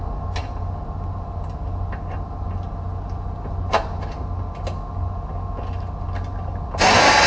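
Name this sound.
air ratchet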